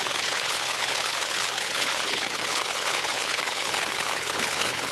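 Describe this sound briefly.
Vineyard tractor's diesel engine running steadily while its rear-mounted Ilmer under-vine tillage implements work the soil, giving a constant rushing mechanical noise. A few loud knocks sound late on.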